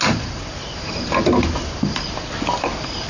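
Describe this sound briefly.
A steady high insect drone.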